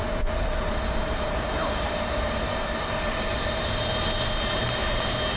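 Electric locomotive running light, a steady electric whine with higher whining tones growing louder from about halfway through, and a low hum joining them. A single sharp knock about half a second in.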